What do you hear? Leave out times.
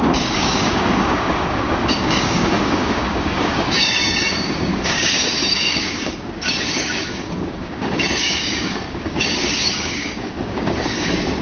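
Freight train cars rolling past close by: a steady rumble of steel wheels on the rails.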